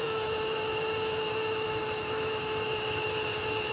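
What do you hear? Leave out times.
F-15C Eagle's Pratt & Whitney F100 turbofan engines running with a steady high turbine whine.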